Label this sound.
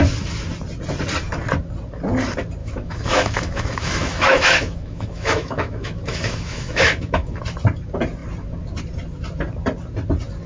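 chickens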